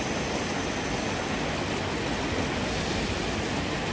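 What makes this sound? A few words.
river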